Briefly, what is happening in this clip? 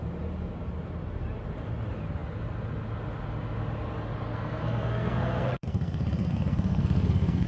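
Engines of WWII-era military vehicles driving slowly past close by, one after another.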